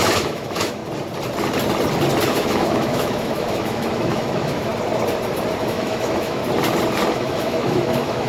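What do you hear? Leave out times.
Cabin noise of a Scania K320IA city bus under way: steady engine and road noise with a steady hum, and clicks and rattles from the body now and then.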